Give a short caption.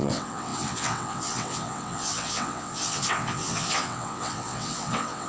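Paper and objects being handled on a table: scattered rustles and light clicks.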